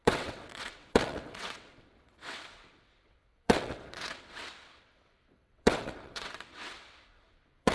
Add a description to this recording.
Small village, Firecrackers and fireworks, lunar New Year, Binaural recordings, Sony PCM D100+ Soundman OKM II